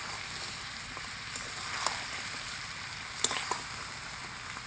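Chicken pieces in spice paste sizzling steadily in a hot wok as they are stir-fried, with a few light knocks of the spatula against the pan about two and three and a half seconds in.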